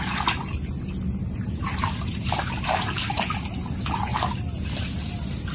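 Shallow muddy stream water sloshing and splashing as a round hand net is scooped and dragged through it, with irregular small splashes over a steady trickle of running water.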